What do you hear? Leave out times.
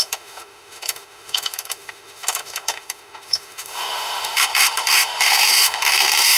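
Gouge cutting a spinning spalted ash bowl blank on a wood lathe.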